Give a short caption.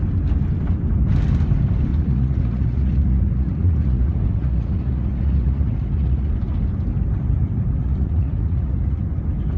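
Airbus A380 cabin noise while climbing out after takeoff: a steady, deep rumble from the four engines and the airflow that eases slowly.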